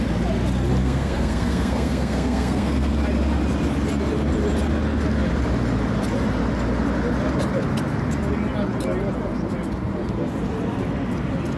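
Noisy city street: a group of people talking indistinctly over road traffic, with a heavy low rumble for the first few seconds. It is very noisy, too noisy to make out what language the voices speak.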